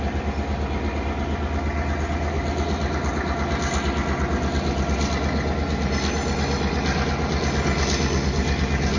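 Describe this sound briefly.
Diesel locomotive engine running with a steady drone as it hauls a passenger train past, with the carriage wheels clattering on the rails.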